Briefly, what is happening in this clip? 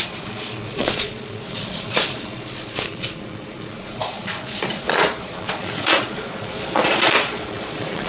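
Metal sheet trays and a bread knife knocking and clinking as the buns are handled: about nine separate sharp knocks at irregular intervals.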